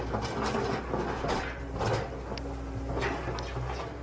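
Plastic toy excavator bucket scraping and digging through dry sand in several separate strokes, over a steady low hum.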